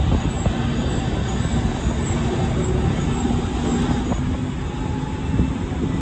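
Bus engine and road rumble heard from inside a moving bus: a steady low drone with a faint hum running through it.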